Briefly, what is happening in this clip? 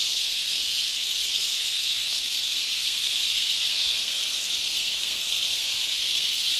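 A large flock of small birds chattering together in the trees as they settle to roost at dusk: a dense, steady mass of high-pitched calls with no pause.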